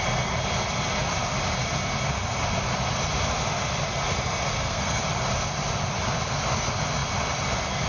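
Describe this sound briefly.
Avro Vulcan's Olympus turbojet engines running steadily on a stationary ground run: a loud, unchanging rush of jet noise with steady high-pitched whines over it.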